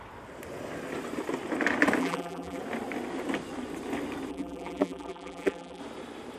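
Small hard wheels of a trolley case rolling over paving stones: a steady rumble with frequent clicks and knocks, loudest about two seconds in.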